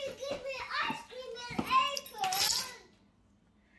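A young child talking in a high voice for about three seconds, then stopping.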